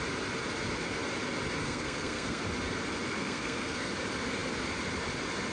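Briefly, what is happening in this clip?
Drying blowers of an Istobal M12+ rollover car wash, blowing through the fixed roof drying nozzle.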